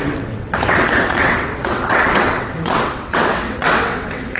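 Loud, sharp smacks at an uneven pace, about one to two a second, each dying away in a short echo.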